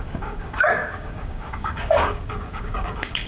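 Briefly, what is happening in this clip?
Belgian Shepherd dog panting steadily.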